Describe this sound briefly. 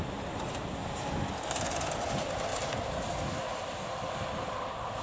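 Twin CFM56 turbofan engines of a Boeing 737-800 at taxi power.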